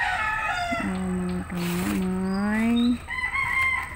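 A rooster crowing once, one long crow of about two seconds starting about a second in, with shorter, higher calls before and after it.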